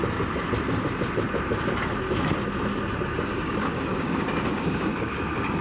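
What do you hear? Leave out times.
Engine of a tracked transporter running steadily as the machine drives along a dirt track, a continuous rough, low drone.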